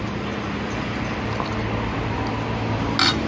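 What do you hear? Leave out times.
Metal spoon and fork clinking and scraping on a plate while eating.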